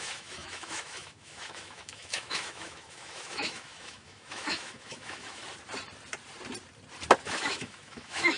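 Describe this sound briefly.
Bulky clothing rustling and bumping as a person struggles into several layers of jackets and gloves, with scattered knocks.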